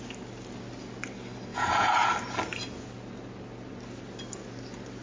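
Plastic-gloved hand working mashed tomato bhorta on a plate, with faint soft clicks and one brief louder scrape about two seconds in, over a low steady hum.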